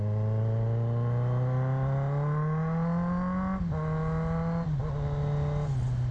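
Kawasaki Z900's inline-four engine accelerating under the rider: the revs climb steadily for about four seconds, then drop in sharp steps as it shifts up through the gears. Wind noise rushes underneath.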